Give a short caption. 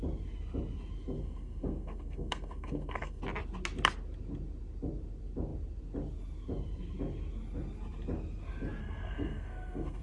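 Felt-tip marker dabbing and scraping on an inflated latex balloon while fingers grip and shift it: a string of soft ticks with a few sharper clicks, over a faint steady hum.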